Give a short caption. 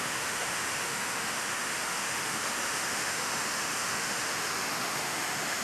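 Small waterfall and stream rushing steadily over rocks: an even, unbroken splashing.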